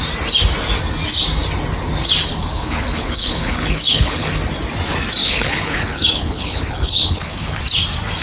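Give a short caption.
Bird chirping outdoors.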